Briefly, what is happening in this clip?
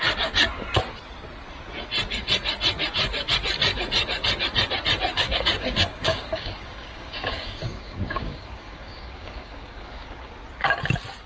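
Husqvarna folding pruning saw cutting through wood by hand, with rapid back-and-forth rasping strokes in three runs separated by short pauses. The coarse teeth make an aggressive cut, and there are a few sharp knocks along the way.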